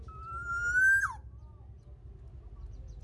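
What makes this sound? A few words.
oriole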